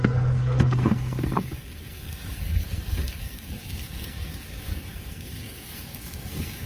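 Clicks and knocks of gear being handled on a fishing kayak over a low steady hum. These stop about one and a half seconds in, leaving faint steady wind and water noise.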